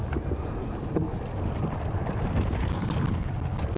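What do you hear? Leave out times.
Wind buffeting the microphone of a camera on a fast-moving electric mountain bike, with rattles and knocks from the bike running over loose rock and gravel.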